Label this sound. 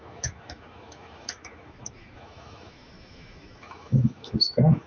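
keyboard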